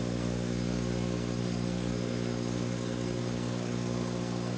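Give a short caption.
Steady low hum with a stack of even overtones over a constant hiss, unchanging throughout.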